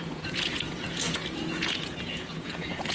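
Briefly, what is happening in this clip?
A person chewing a mouthful of soft food (rice, pasta and chicken) close to the microphone: faint, irregular wet mouth clicks and smacks.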